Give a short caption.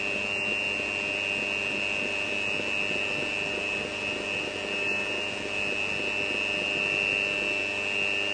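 Oster HeatSoft electric hand mixer running steadily with a high motor whine, its beaters working thick brownie batter.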